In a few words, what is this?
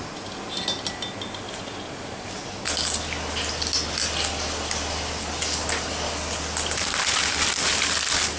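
eggshell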